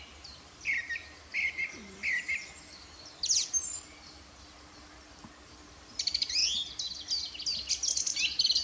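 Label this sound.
songbird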